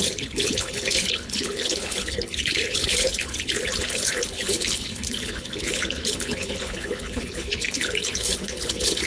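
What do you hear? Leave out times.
Tap running into a washbasin while water is splashed onto the face by hand, with many short, irregular splashes over the steady flow.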